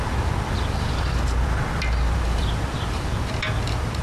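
A few light, sharp clicks of a bore-measuring tool against the Slant 6 engine block's cylinder bore, the loudest a little past halfway, over a low steady rumble.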